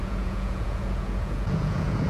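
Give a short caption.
Passenger ferry under way: the ship's engines drone steadily, with wind rushing over the microphone on the open deck.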